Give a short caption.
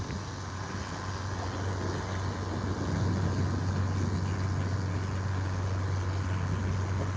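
Small boat's engine running steadily with a low, even hum, over a steady rushing noise.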